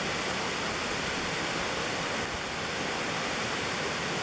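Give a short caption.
Waterfall crashing onto rocks and into a plunge pool.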